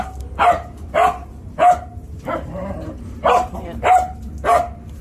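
A dog barking over and over in short, sharp barks, a little under two a second, with a brief pause about halfway through.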